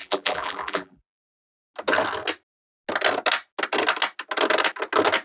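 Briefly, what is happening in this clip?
Small neodymium magnetic balls clicking as they are snapped together and pressed into place, in irregular clusters of sharp clicks with short pauses between them.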